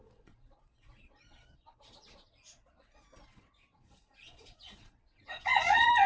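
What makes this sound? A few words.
rooster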